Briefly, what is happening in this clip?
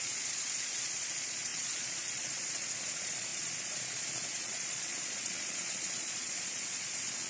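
Heavy rain pouring steadily, a dense, even hiss.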